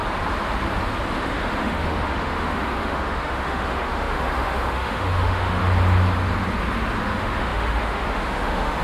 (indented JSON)
{
  "title": "cologne, south rheinuferstraße, traffic - cologne, sued, rheinuferstraße, verkehr",
  "date": "2008-05-21 16:03:00",
  "description": "morgendlicher verkehr an der rheinuferstrasse - hier unterbrochen durch ampel\nsoundmap: cologne/ nrw\nproject: social ambiences/ listen to the people - in & outdoor nearfield recordings",
  "latitude": "50.92",
  "longitude": "6.97",
  "altitude": "49",
  "timezone": "Europe/Berlin"
}